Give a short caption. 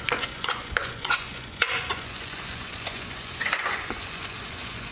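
Spatula scraping and knocking against a frying pan while stir-frying in hot oil, with a sizzle underneath.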